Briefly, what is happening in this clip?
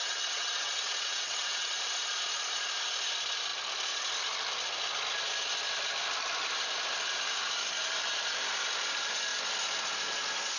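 Zetor 7011 tractor's diesel engine running steadily close by: a loud, even mechanical din with a rasping edge.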